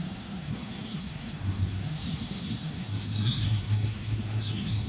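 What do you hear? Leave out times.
Countryside ambience: a steady high insect drone with birds chirping in short repeated phrases.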